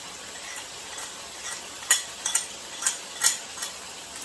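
A metal spoon taps and scrapes against a small plate as seasoning is pushed off into a pan, giving about half a dozen sharp clicks in the second half. Chicken frying in the pan gives a faint steady sizzle throughout.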